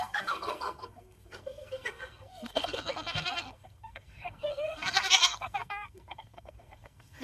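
Goats bleating: several quavering bleats a couple of seconds apart, with another starting near the end.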